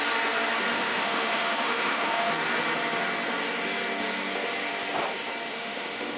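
Scag Tiger Cub zero-turn mower running steadily while mowing, its engine and blade noise growing fainter as it drives away.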